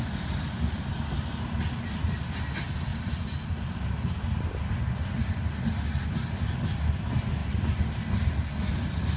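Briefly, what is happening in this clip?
Freight cars, open-top gondolas and coil steel cars, rolling past close by: a steady low rumble of steel wheels on the rails.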